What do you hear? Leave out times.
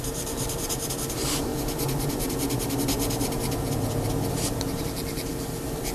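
Colored pencil scratching back and forth on paper as it shades.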